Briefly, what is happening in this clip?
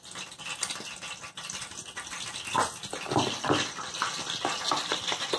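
Steel spoon scooping gram flour and scraping against a small glass cup and a steel bowl, with scattered soft scrapes and clicks over a steady hiss.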